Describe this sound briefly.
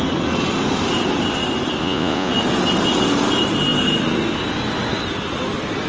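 Motorcycles riding past along a street with other traffic, their engines running and revving, rising and falling in pitch as they pass. The noise is loud and continuous, with no break.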